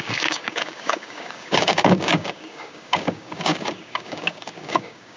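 Handling noise: irregular knocks, clicks and rustles as fishing rods are moved about in a jon boat.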